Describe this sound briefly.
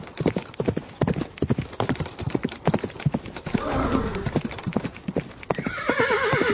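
Horse galloping: a fast, continuous run of hoofbeats.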